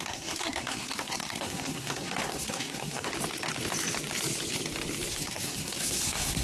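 Heavy rain hitting a tent: many sharp, irregular drop taps over a steady hiss.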